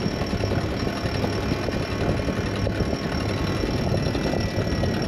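The catamaran's engine running steadily at low revs, with faint scattered clicks.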